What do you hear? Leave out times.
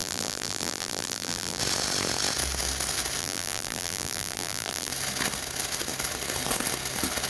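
Flux-core arc welding with 0.045 wire, laying a fill pass on a 5-inch pipe: a steady crackling sizzle dotted with sharp pops as spatter flies. It starts abruptly as the arc is struck and cuts off when the arc is broken.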